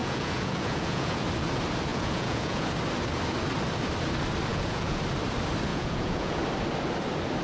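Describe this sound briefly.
Small waterfalls and cascades pouring over a rock ledge into a pool.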